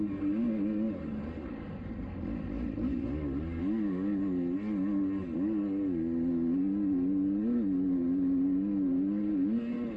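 2021 Kawasaki KX250X 250cc four-stroke single-cylinder engine being ridden hard, its note rising and dipping repeatedly as the throttle is worked and gears change.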